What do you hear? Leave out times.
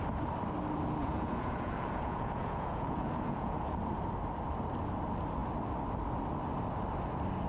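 BMW F80 M3's twin-turbo straight-six driving through an M Performance titanium exhaust.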